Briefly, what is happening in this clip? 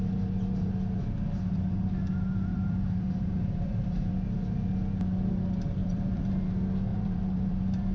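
Tractor engine pulling under steady load while driving a New Holland pull-type forage harvester chopping standing corn: a loud, even drone with a strong steady hum, heard from inside the tractor cab.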